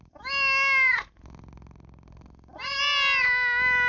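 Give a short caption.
Young kitten meowing over and over, calling for its mother or owner, about twenty calls that each rise and fall in pitch.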